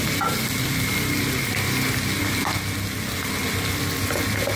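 Squid, chillies and petai beans sizzling as they are stir-fried in a wok, stirred with a metal spatula, with a few sharp knocks and scrapes of the spatula against the wok, about half a second in, near three seconds and several small ones near the end.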